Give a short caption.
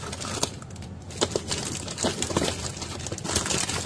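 Clear plastic bags crinkling and rustling in the hands as water filter cartridges are handled.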